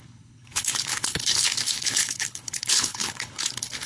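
Foil Pokémon booster pack wrapper crinkling and crackling as it is handled and torn open, starting about half a second in.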